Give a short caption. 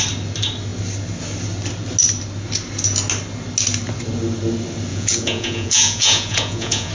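Irregular metallic clicks and clinks from small fastener parts being handled and fitted at an aluminium extrusion profile joint, a few of them ringing briefly.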